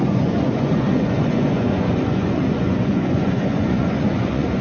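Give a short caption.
LMS Stanier Black Five 4-6-0 steam locomotive No. 44871 approaching under steam.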